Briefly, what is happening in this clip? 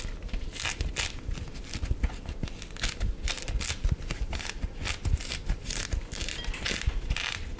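A mandarin being peeled by hand, close-miked: the rind tears away from the fruit in many short, crackling rips.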